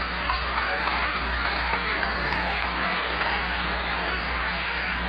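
Audience applauding: a dense patter of many hands clapping that swells and then slowly fades.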